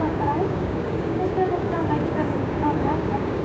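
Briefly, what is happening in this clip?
Steady low hum of a ship heard from its open deck, with indistinct voices of people talking in the background.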